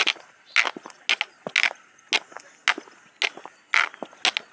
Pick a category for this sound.
Sound effects > Human sounds and actions